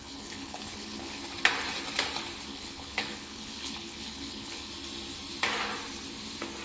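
Semolina frying and sizzling in a pan as hot sugar syrup is poured in and stirred, with sharp spattering crackles about one and a half seconds in and again about five and a half seconds in, over a low steady hum.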